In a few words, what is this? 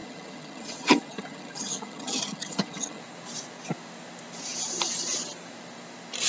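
computer mouse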